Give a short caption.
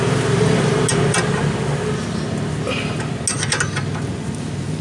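Sharp metallic clicks and taps of a wrench working the brake caliper bolts.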